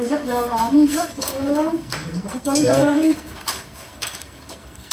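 A person talking for about three and a half seconds, then soft scattered crackles of paper wrapping being pulled open around a roast bird.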